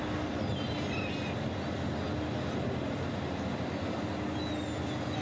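Steady rumble of a boat's engine and rushing water at sea, with a few faint, short gull calls above it.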